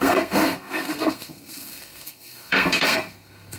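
Kitchen knife sawing back and forth through a rolled tortilla chicken wrap onto a cutting board: a run of short rasping strokes, then two louder scraping strokes near the end as the blade goes through.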